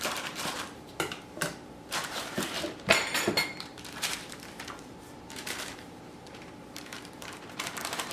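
Crinkling and rustling of a pancake mix's inner bag as it is snipped open with scissors and handled, with a sharper clatter about three seconds in. Near the end the bag keeps crinkling as the dry mix is poured from it into a metal measuring cup.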